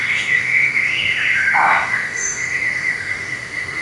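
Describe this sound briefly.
Outdoor insect and bird sounds.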